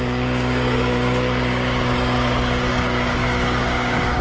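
Small 50 cc motorcycle engine running at a steady, even pitch while riding, with a steady hiss of wind and road noise.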